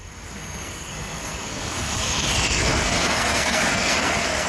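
A Heathrow Express train of two coupled Class 387 electric units passing through the station at speed without stopping: a rushing of air and wheels on rail with a low rumble. It builds to its loudest about three seconds in.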